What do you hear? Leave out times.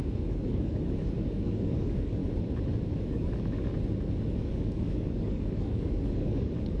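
Boeing 737-800's CFM56 engines and airframe heard from inside the cabin: a steady low rumble while the jet rolls along the runway.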